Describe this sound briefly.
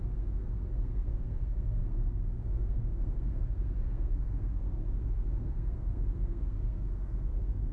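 Car driving: a steady low rumble of engine and road noise.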